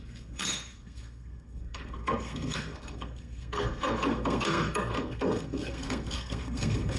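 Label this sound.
impact wrench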